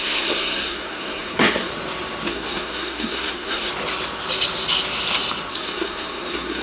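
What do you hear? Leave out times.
Dishes being washed by hand in a sink of soapy water: clinks and knocks of crockery.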